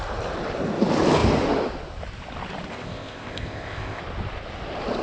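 Small surf waves washing up onto a sandy beach, one swelling wash about half a second in being the loudest, with wind buffeting the microphone.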